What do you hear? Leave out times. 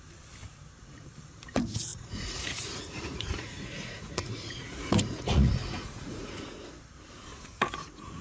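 Intermittent handling noises.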